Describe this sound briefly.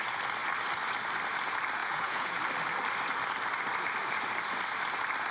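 A large audience applauding steadily after a speech, heard in an old archival recording with little treble.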